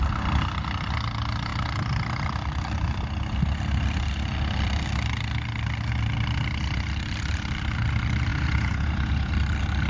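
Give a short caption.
Diesel-electric locomotive engine running with a steady drone and low rumble as the train approaches.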